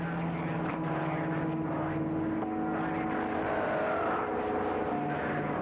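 CB radio receiver's speaker giving out steady band noise with several steady whistling tones from carriers on the channel, one coming in about halfway through. A faint garbled voice warbles through partway along.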